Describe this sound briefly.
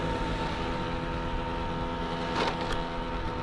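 Small motor scooter engine running at a steady speed.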